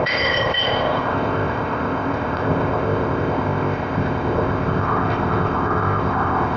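Two sharp ringing metal clinks about half a second apart near the start, over the steady low rumble of idling emergency vehicles; a steady low hum joins about two-thirds of the way through.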